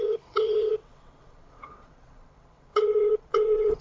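Telephone ringback tone heard through a mobile phone's loudspeaker: two double rings, each a pair of short beeps, about two and a half seconds apart. This is the Australian double-ring pattern, and it means the outgoing call is ringing and not yet answered.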